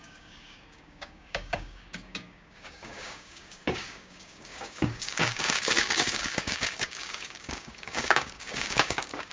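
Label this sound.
duct hose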